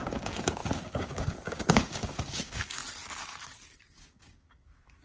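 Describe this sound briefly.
A cardboard trading-card blaster box is torn open and plastic card-pack wrappers are ripped and crinkled by hand. The crackling and tearing comes in spells.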